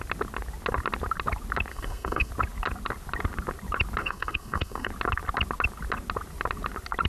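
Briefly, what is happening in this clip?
Water sloshing and splashing around a swimming terrier, heard from a camera riding on its back, with many small irregular clicks and knocks.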